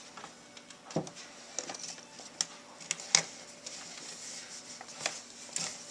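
A ferret scrambling through a pile of plastic bags, boxes and toys: scattered light clicks, taps and crinkles, with the rustling growing thicker near the end.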